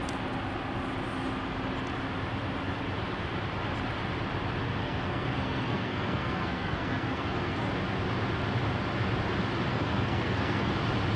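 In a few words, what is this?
train horn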